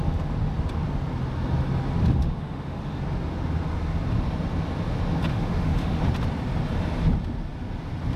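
Steady engine and road rumble inside the cabin of a moving car, with a few faint clicks.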